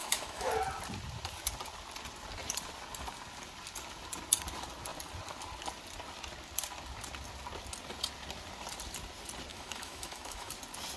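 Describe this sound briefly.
Small wheels rattling and clicking unevenly over the joints of a paving-stone sidewalk, from a toddler's plastic balance bike and a pushed stroller, with a low wind rumble on the microphone.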